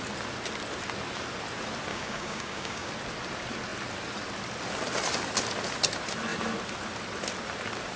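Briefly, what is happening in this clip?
Steady, even hiss of background noise.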